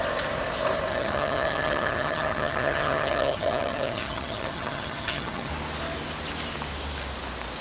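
Electric warning bells of a WSSB level crossing ringing steadily while the barriers rise, then cutting off abruptly about three seconds in. A low hum follows, with a faint patter of rain.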